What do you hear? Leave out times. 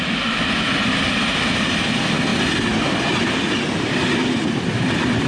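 An Enterprise passenger train passing close by.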